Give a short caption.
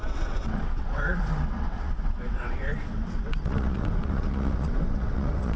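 Steady road noise inside the cabin of the Dominator 4 armored storm-chasing vehicle as it drives along a highway: a low engine hum under tyre and wind noise.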